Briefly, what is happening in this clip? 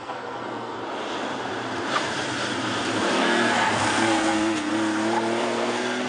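Rally car engines at full racing throttle, revving up through the gears and dropping back at each shift and under braking, as cars pass at speed on a tarmac stage. The first car is a Porsche 911 with an air-cooled flat-six.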